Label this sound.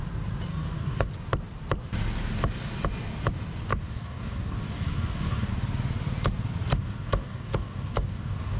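meat cleaver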